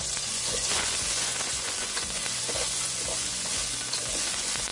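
Diced onions sizzling in hot oil in a pot as they are sautéed, with a spatula stirring them and now and then clicking against the pot.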